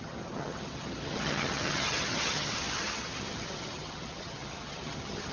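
A steady rushing noise, like surf or wind, that swells once about one and a half to two and a half seconds in and then eases back.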